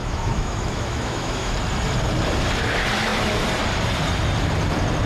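A Ford Taurus sedan drives past close by. Its engine and tyre noise swell to a peak about three seconds in, then ease off.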